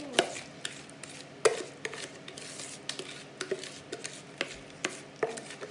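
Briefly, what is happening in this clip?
Wooden spoon scraping and knocking against a plastic mixing bowl while scooping out a sticky rice-puff mixture: irregular sharp taps and clicks, a few with a short hollow ring, over a steady low hum.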